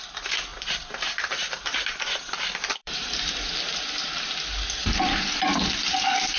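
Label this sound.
frying pan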